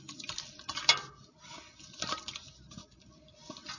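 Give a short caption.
Hands splashing and sloshing water in a basin while dipping and squeezing a soaked block of pure cement, with water dripping and the wet cement crumbling apart. Irregular sharp splashes and crackles come throughout.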